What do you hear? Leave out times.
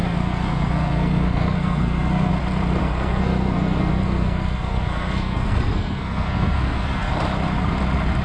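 Bajaj Avenger 220 motorcycle's single-cylinder engine running under way, its note rising and falling with the throttle as the bike climbs.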